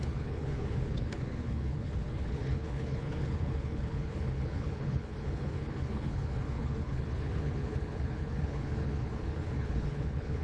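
Steady rushing airflow over the canopy and fuselage of a Schempp-Hirth Arcus E glider in flight, heard inside the cockpit.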